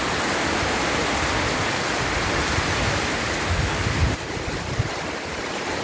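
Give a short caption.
Heavy rain pouring down steadily, a dense even hiss.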